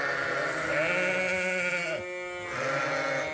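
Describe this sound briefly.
A flock of sheep, ewes and lambs, bleating continuously, many calls overlapping, some high and some low.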